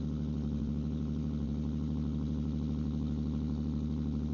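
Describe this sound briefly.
Nissan 370Z's VQ37HR V6 cold-starting through a Motordyne Shockwave cat-back exhaust.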